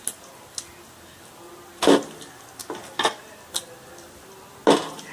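Wooden spoon knocking against a metal karahi and a glass serving bowl as curry is scooped across: a few sharp knocks, the loudest about two seconds in and another near the end, with softer taps between.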